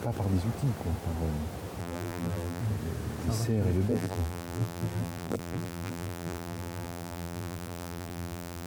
France, Calce, waiting for the Eagle Owl - Waiting for the Eagle Owl
With a group of bird watchers at nightfall, waiting for the eagle owl to hoot.